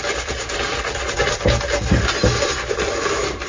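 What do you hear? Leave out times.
Shaving brush with a cashmere knot working lather on the face: faint, irregular scrubbing of the bristles through the lather on the skin.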